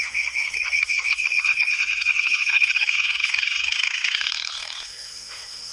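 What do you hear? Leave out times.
Yellow-billed jacamar (Galbula albirostris) singing.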